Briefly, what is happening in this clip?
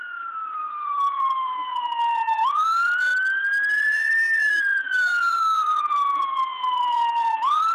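Loud fire engine siren on a wail.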